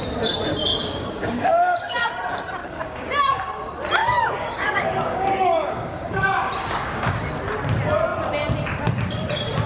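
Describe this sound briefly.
A basketball being dribbled on a hardwood gym floor during live play, with sneakers squeaking and indistinct shouts and talk from players, coaches and spectators, all echoing in the gymnasium.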